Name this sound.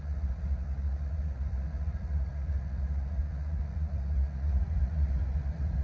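freight train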